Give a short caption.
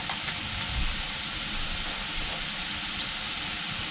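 Chopped asparagus with onion and tomato sizzling steadily in a frying pan.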